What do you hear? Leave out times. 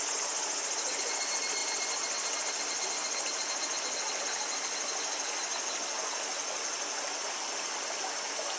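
A small stream babbles steadily, with cicadas singing over it in a steady high chorus. A pulsing cicada call fades in and out a few times.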